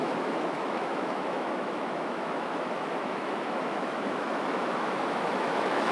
Evening sea waves recorded from the beach